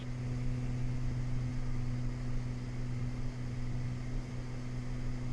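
Steady cockpit drone of the Beechcraft G58 Baron's twin six-cylinder Continental IO-550 engines and propellers in flight, an even low hum with no change in power. A band of radio hiss drops away just after the start.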